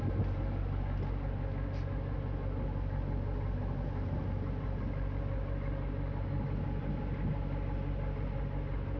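A ship's engines running with a steady, deep drone, under an even rushing hiss.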